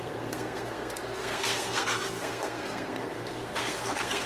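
Pages of a paperback coloring book being turned by hand: short papery swishes and rustles about one and a half seconds in and again about three and a half seconds in, over a faint steady low hum.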